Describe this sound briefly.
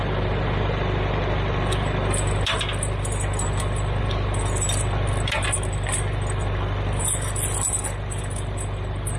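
1949 Farmall Cub's four-cylinder engine idling steadily, with a log chain clinking and rattling as it is wrapped around a log.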